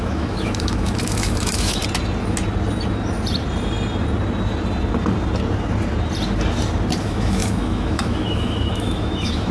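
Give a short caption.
Small sugar-coated chocolate buttons clicking and tapping as they are handled and dropped into a small clear plastic jar, in scattered sharp ticks.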